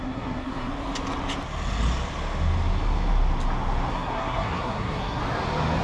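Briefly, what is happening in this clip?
Heavy lorry driving through city traffic, heard from inside the cab: its diesel engine running under road noise, with a steady tone coming and going a few times.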